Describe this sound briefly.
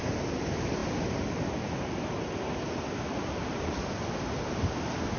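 Ocean surf: small waves breaking and whitewater washing toward shore in a steady rush, with some wind on the microphone.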